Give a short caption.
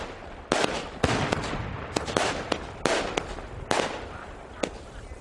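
Waynes World 225 Shot Flower Exhibition 1.3G firework cake firing.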